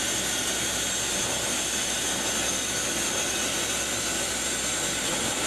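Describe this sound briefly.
Steady, loud hiss and rush of steam in the cab of Pere Marquette 1225, a 2-8-4 Berkshire steam locomotive.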